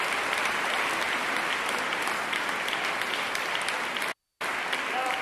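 Recorded audience applause from a choir concert in a hall, played back at a lowered level. The playback cuts out for a moment shortly before the end and resumes, and a man's voice begins faintly over the clapping near the end.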